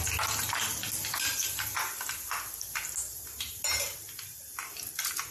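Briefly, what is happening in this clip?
Hot oil crackling and popping in a kadhai where potatoes have just been fried, with a metal slotted spoon clinking against the pan as the potatoes are lifted out.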